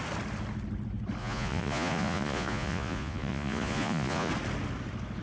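Sea water rushing and splashing along a sailing yacht's hull as dolphins surface beside it, with wind buffeting the microphone. The level swells a couple of times with louder splashes.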